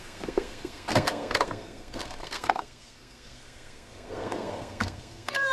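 A string of short clicks, knocks and rustles from things being handled, then near the end a small dog's long, high whine that slides slightly down in pitch.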